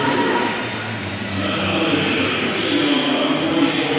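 Steady background hubbub of a large swimming-pool crowd, with faint indistinct voices.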